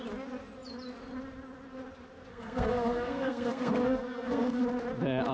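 Honeybees buzzing close to the microphone around an opened hive: a steady hum that grows louder about two and a half seconds in as bees fly at the camera. The bees are defensive, stinging the camera.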